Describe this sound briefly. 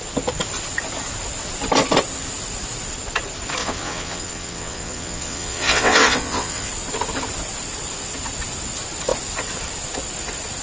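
Boards knocking and sliding against the metal fence and table of an electric miter saw as they are lined up, a few sharp clicks and knocks scattered through.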